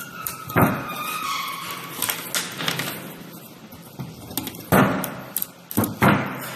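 Handling noise as a nylon cable tie is threaded around an 18650 battery pack built with plastic terminal caps: a few sharp plastic knocks and clicks with light rustling between them. The two loudest knocks come past the middle.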